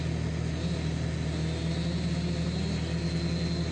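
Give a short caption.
Bobcat skid-steer loader's diesel engine idling steadily.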